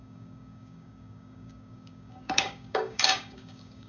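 Small metal scissors clicking and clinking a few times in quick succession about two seconds in as they are handled and set down on a wooden table, over a faint steady room hum.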